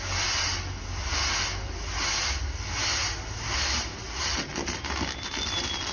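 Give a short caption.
Castillo fireworks tower firing.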